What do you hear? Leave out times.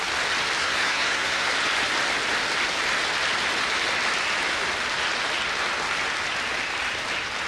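Audience applauding.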